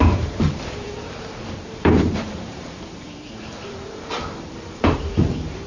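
A few dull knocks and thumps, like objects bumped or set down. There is a pair at the start, a louder single knock about two seconds in, and another pair near the end.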